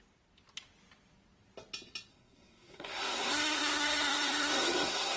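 DeWalt cordless drill driving a screw into the steel furnace lid. The motor spins up about two and a half seconds in, runs steadily at one pitch for about two seconds, then stops. A few light clicks of handling the screws come before it.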